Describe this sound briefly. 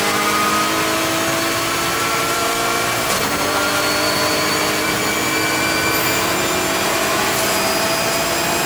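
KTM X-Bow GT4 race car's turbocharged five-cylinder engine accelerating hard.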